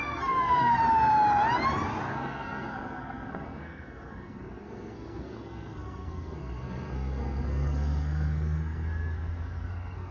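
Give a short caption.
Emergency-vehicle sirens on a wail.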